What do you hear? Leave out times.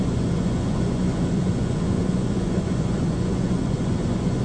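Steady, unchanging engine drone inside a pushback tug's cab, with the tug's engine running and the coupled airliner's noise behind it.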